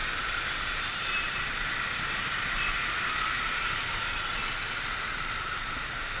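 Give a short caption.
Dense city traffic of cars, auto-rickshaws and motorbikes moving slowly, a steady engine and road noise.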